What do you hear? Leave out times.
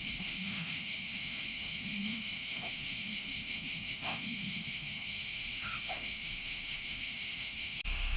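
Dense chorus of summer insects.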